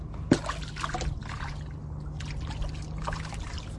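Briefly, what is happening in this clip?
Water trickling and sloshing around a wooden fishing boat over a steady low hum.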